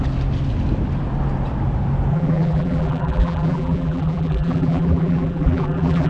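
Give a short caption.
2021 Sea-Doo FishPro jet ski's engine idling with a steady low hum, with wind buffeting the microphone.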